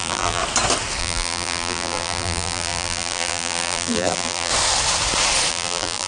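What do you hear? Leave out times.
Rice, chicken and vegetables sizzling in a hot wok while being stirred with a spatula, a steady frying hiss.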